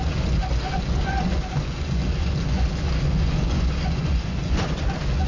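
Off-road vehicle driving over a rough dirt track, heard from inside the cabin: a steady low engine rumble with road noise. There is a single sharp knock near the end.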